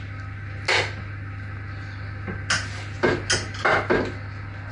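Metal utensil clicking and tapping against a frying pan and an earthenware cassola as sausages are lifted out and set into the rice: one sharp tap about a second in, then a quick cluster of about five taps in the second half, over a low steady hum.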